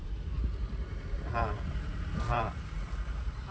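Steady low engine and road rumble heard from inside the cabin of a moving Maruti Suzuki A-Star, with two short spoken sounds in the middle.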